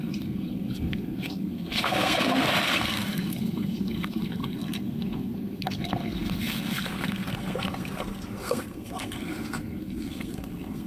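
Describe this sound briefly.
Water splashing in several bursts as a hooked rohu thrashes at the surface on the line, with lapping and sloshing in between.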